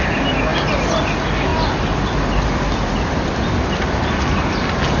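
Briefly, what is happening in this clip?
Rail-yard ambience: a steady low rumble, with scattered short high chirps and ticks over it.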